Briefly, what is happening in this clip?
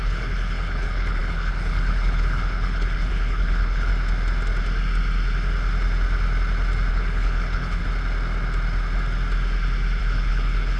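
DHC-1 Chipmunk's piston engine and propeller running steadily in flight, heard from inside the cockpit with air rushing over the canopy: an even drone with a deep rumble underneath.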